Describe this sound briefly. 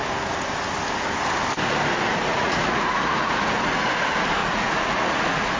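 Steady outdoor street noise with traffic.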